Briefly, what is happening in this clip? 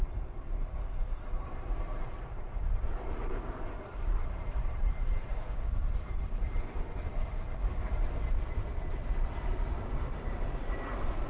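Jet airliner passing, its engine whine falling slowly in pitch as it goes by, over a steady low rumble.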